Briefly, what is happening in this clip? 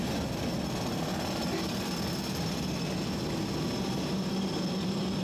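San Francisco cable car running on its rails: a steady low hum and rumble of steel wheels and the moving haul cable beneath the car.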